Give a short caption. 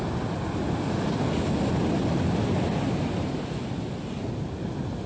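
Sea waves breaking on the shore.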